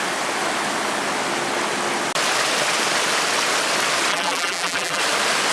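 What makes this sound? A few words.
stream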